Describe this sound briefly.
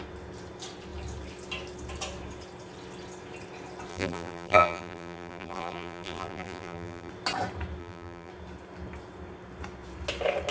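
Steel strainer, spoon and steel pot and bowl knocking and clinking as boiled instant noodles are drained, with water dripping from the noodles. The knocks are scattered.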